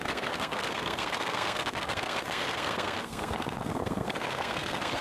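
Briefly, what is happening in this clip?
Rainstorm.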